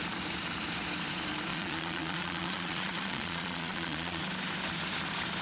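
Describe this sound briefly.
Pulling semi truck's Caterpillar diesel engine running flat out under load while dragging a weight-transfer sled.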